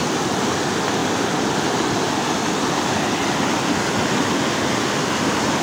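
Mountain river rapids rushing over and between boulders: a steady, unbroken rush of white water.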